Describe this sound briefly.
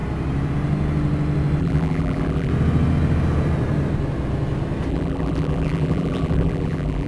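Mercedes-Benz Citaro city bus engine running.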